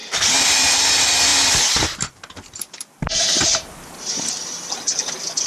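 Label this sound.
power tool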